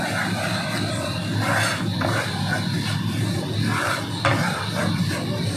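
A wooden spoon stirring and scraping a thick peanut and cashew paste around a nonstick frying pan, in uneven rubbing strokes, with one sharp knock of the spoon near the middle.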